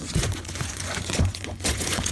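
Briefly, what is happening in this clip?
Clear plastic wrap being torn and peeled off a box by hand, crinkling and crackling irregularly.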